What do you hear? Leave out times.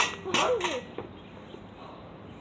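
Pogo stick bouncing on concrete.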